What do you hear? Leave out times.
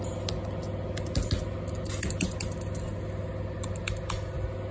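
Computer keyboard keys clicking irregularly, a few strokes at a time, over a steady electrical hum.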